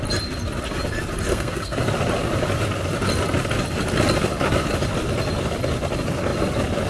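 Steady rumble of vehicle engines and road traffic.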